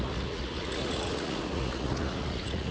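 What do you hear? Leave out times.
Strong wind buffeting the microphone over heavy surf breaking and washing against a rocky shore.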